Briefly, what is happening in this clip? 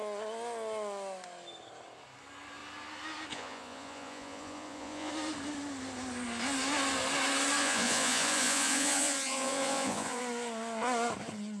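Rally cars, Renault Clios among them, driven flat out past the roadside, one after another. Engines rev hard, with the pitch climbing and dropping again and again through gear changes and braking.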